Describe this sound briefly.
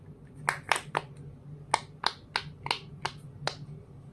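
Silicone pop-it phone case bubbles being pressed and popping under fingertips.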